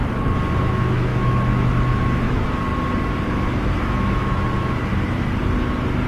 inside the old pump room - machines humming
England, United Kingdom